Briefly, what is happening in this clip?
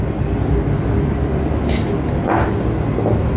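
Metal utensil clinking and scraping against a ceramic bowl while raw eggs are stirred into ground meat, with several scattered clinks.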